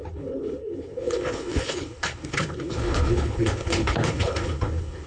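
Baku fighting pigeons cooing, a low rolling coo, with a few sharp clicks, the loudest about three and a half seconds in.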